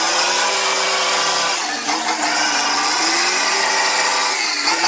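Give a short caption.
Truck engine revving up and down under load.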